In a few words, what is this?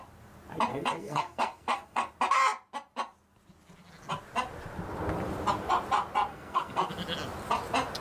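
chicken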